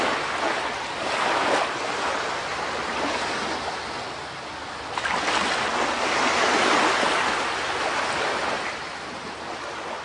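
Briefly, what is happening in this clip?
Sea waves breaking and washing up a sandy shore, swelling and receding several times.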